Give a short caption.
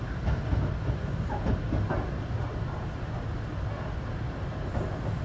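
Running noise of the Sunrise Seto sleeper train (a 285 series electric train) heard from inside the carriage: a steady low rumble with a few faint clicks.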